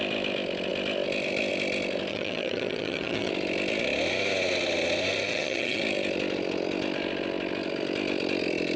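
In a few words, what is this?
chainsaw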